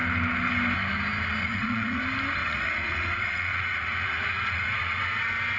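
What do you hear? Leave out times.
Open-wheel dirt-track race car's engine heard from onboard, running hard.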